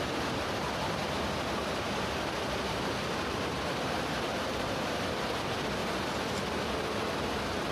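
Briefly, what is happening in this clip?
Water pouring over a low concrete weir: a continuous, even rushing.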